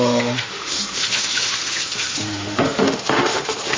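Kitchen faucet running into a plastic container held in a stainless steel sink, water splashing as the container is rinsed.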